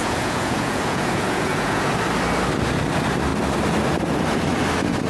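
Stormwater pouring out of a concrete outfall into a river after rain, a steady rush of water. From about halfway in, wind buffets the microphone.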